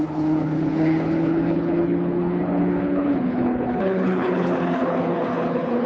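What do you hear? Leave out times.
Audi R18 e-tron quattro LMP1 race car's 4.0-litre V6 turbodiesel running at speed on track, its engine note stepping up and down in pitch.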